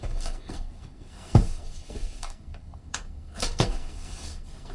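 A cardboard shipping case being picked up and handled: several knocks of the cardboard with rubbing scuffs between, the loudest knock about a second in.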